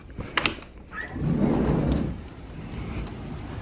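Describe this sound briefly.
A sliding glass patio door.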